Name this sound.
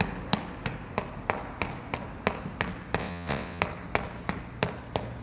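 tapping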